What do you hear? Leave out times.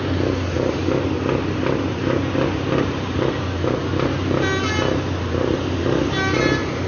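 Show trucks' diesel engines running in a steady low rumble.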